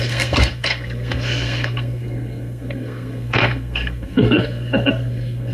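Clear plastic clamshell tray being opened and handled: a few short, sharp plastic clicks and knocks as gummy hot dogs are pulled out of it, over a steady low hum.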